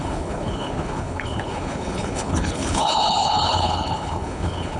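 A short breathy sound from a person about three seconds in, over a faint steady background hiss.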